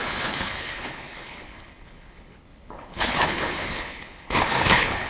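Bubble wrap and plastic packing rustling and crinkling as a hand pulls it out of a cardboard box, in three bursts.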